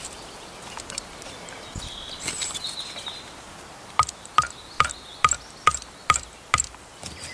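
A small axe hammering a metal spiked candle holder down into a wooden stump: about seven sharp blows in quick succession, a bit more than two a second, each with a short metallic ring.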